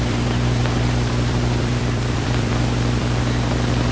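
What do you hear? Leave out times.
Steady low electrical hum with a constant hiss over it.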